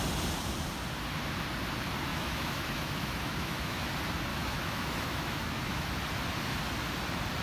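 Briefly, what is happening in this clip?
Blackstone River pouring over the Manville Dam's spillway into churning whitewater below.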